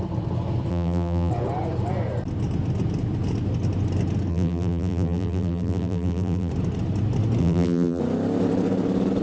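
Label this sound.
race car engine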